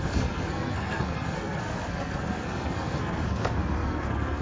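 An engine running steadily, with a low, even noise.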